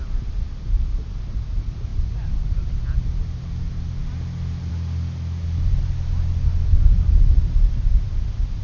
wind, volleyball, basketball, park, talking